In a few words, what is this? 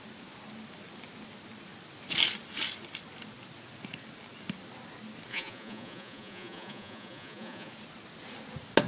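hand tools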